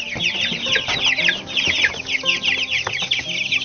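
A brood of young laying-hen chicks, about five weeks old, peeping all together: many short, falling chirps overlapping without a break.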